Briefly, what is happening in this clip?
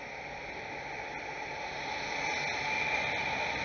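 A train running through a rail yard.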